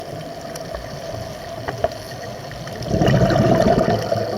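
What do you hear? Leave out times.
Scuba diver's regulator exhaling underwater.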